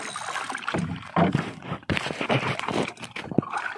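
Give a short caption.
Water lapping and sloshing against a small paddle outrigger bangka, with irregular knocks and clicks from the boat and the fishing gear being handled.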